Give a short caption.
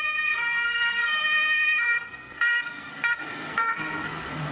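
German two-tone emergency siren (Martinshorn) on ambulances running with blue lights, switching back and forth between two pitches, with road traffic running underneath.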